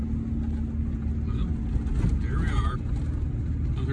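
Steady low rumble of a vehicle driving on a snow-covered road, heard from inside the cab, with a brief voice-like sound about halfway through.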